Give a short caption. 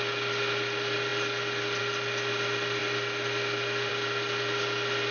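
Wood lathe running steadily with a constant hum, its spinning wooden workpiece rubbed by a hand held against it, a light hiss.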